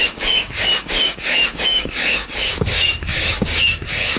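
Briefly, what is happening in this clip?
Duotone hand pump inflating a wingfoil wing's bladder in quick, even strokes, each stroke a hiss of air with a brief whistle.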